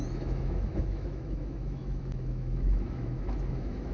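Vehicle engine and road noise heard from inside the cab while driving slowly: a steady low hum and rumble.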